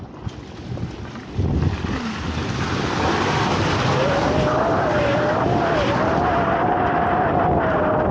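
Truck engine pulling hard under throttle on a muddy dirt trail, with tyre and wind noise. It swells about one and a half seconds in, then holds loud and steady, with a wavering whine over it from about three and a half seconds in.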